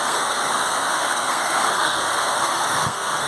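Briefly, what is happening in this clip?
Steady rain falling, an even hiss, with a few dull knocks now and then.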